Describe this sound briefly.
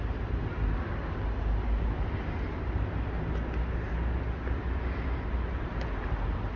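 Steady city traffic noise, mostly low-pitched, with no distinct events.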